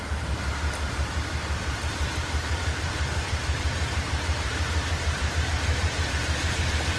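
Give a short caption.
CSX diesel freight locomotive approaching under power: a steady low engine rumble growing louder as it nears.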